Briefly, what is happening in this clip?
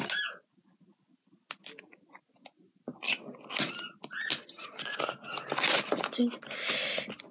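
Trading cards and their cardboard box being handled by hand: irregular clicks, taps and rustles.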